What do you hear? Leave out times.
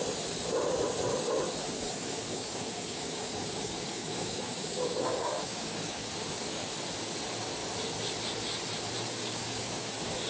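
Dry ice blaster nozzle blasting a car's undercarriage.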